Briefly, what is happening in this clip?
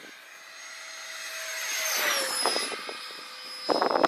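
A 70mm ten-blade electric ducted fan, driven by a BL-32 motor in an LX F-22 Raptor RC jet, makes a high whine that grows louder as the jet approaches.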